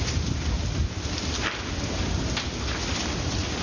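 A large building fire burning: a steady rushing noise of flames with a heavy low rumble and scattered crackles and pops.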